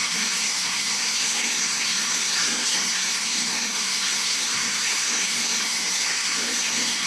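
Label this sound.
bath tap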